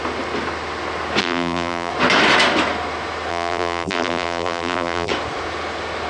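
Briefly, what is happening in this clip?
Rail vehicle running on old track.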